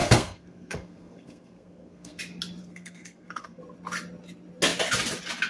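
Eggs cracked against a ceramic mixing bowl and the shells pulled apart: sharp knocks and crackling shell, loudest just after the start and again about four and a half seconds in, with lighter clicks between. A faint steady low hum runs underneath.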